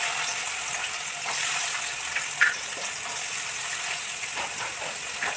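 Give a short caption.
Vegetables frying in oil in a steel kadai, a steady sizzle.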